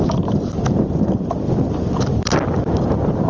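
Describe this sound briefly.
Wind buffeting an outdoor camera's microphone in gusts.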